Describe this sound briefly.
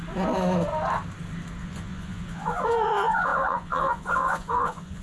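Hens clucking.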